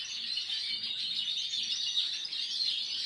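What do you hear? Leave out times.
A room full of caged songbirds chirping and singing all at once, a dense unbroken chorus of high chirps and trills from many birds.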